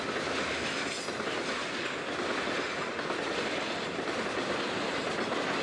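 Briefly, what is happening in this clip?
Freight train of boxcars rolling past close by: a steady loud rumble of steel wheels on rail, with repeated clicks as the wheels cross the rail joints.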